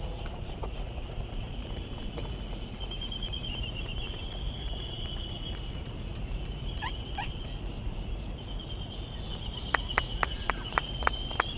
Laysan albatross soundscape ... Sand Island ... Midway Atoll ... laysan calls and bill clapperings ... white tern calls ... open lavalier mics ... warm ... slightly blustery morning ...